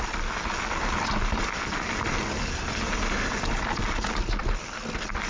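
Bird Aeris 145 full-suspension mountain bike riding down a rough trail: a steady rush of tyres on gravel and rock with frequent rattles and knocks over a low rumble.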